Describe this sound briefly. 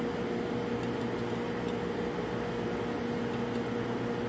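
Steady hum of running machinery in a ship's refrigeration plant space: an even hiss with a constant mid-pitched tone, unchanging throughout.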